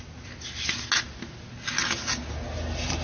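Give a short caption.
Folded paper user manual being opened out and handled: crisp paper rustles and crackles come in scattered bursts.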